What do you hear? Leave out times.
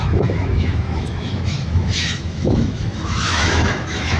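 Freight train flatcars rolling past close by: steel wheels rumbling and clattering on the rails.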